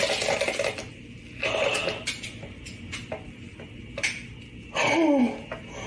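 A woman's breathy gasps of shock, the first one long, and a short groan that falls in pitch near the end, with scattered small clicks between them.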